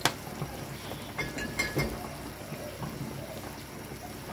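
Soup bubbling at a boil in an aluminium pot on a gas stove. There are two sharp clicks near the start, and a brief ringing metal clink from the ladle against the pot about one and a half seconds in.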